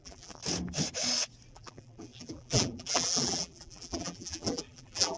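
Sheet-metal lower access panel of a Maytag washer being worked loose and pulled off. Several scraping and rubbing bursts with scattered knocks, the longest scrape about two and a half seconds in.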